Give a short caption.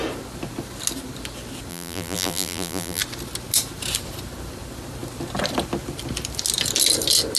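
Scattered small metallic clicks and taps as the lower frame of a Ruger Mark IV pistol and its trigger and hammer parts are handled and worked by hand.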